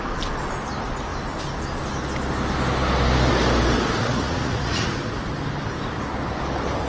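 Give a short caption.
Steady road traffic noise.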